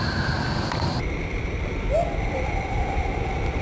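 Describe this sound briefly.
Hiss of a night-time recording with short rising whistle-like chirps, each trailing into a faint held tone, and a few sharp clicks.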